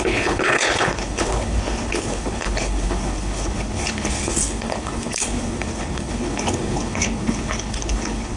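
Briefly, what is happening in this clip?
Close-miked eating sounds: a sushi roll being chewed, with wet mouth clicks and a few louder clicks and smacks.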